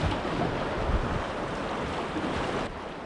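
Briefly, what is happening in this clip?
River rapids rushing and splashing around a whitewater kayak running them, with splashes of paddle strokes. Wind buffets the microphone in low thumps.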